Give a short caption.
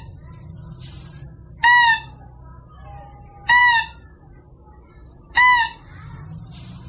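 Lure call for lesser mouse-deer (kancil).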